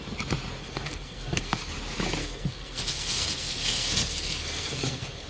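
Cardboard box handled with light knocks and scrapes, then a thin plastic bag crinkling for about two seconds as a wrapped toy alarm clock is pulled out of it.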